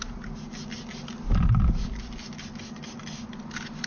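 Trigger spray bottle spritzing onto hunting clothes in a quick, irregular series of short hisses, over a steady low hum. A dull thump about one and a half seconds in is the loudest sound.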